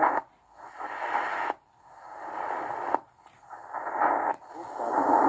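XHDATA D-808 portable radio being tuned across the AM medium-wave band a step at a time: muffled hiss and static from the speaker cut out briefly about four times as the frequency changes, then swell back. It steadies near the end as the radio settles on a frequency.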